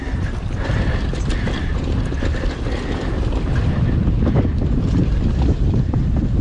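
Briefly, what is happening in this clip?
Wind buffeting the microphone as a mountain bike rolls over rough ground, with the rear hub's freewheel ratcheting while coasting and short knocks as the bike rattles over bumps.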